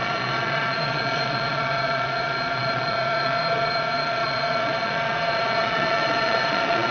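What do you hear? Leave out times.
HumminGuru ultrasonic vinyl record cleaner running with its basin empty of fluid, the record spinning: a steady motor whine made of several high tones over a low hum.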